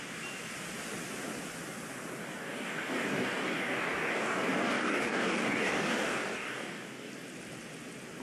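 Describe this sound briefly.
Ocean surf.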